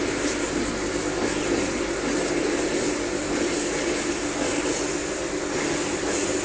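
Electric grinding mill running steadily under load, grinding chicken into a paste. A constant motor hum with a dense whirring noise over it.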